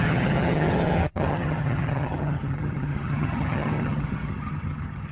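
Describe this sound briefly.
Road traffic.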